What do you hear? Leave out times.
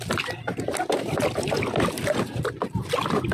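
Irregular splashing and sloshing of seawater, with sharp knocks, as a fishing net is laid out by hand.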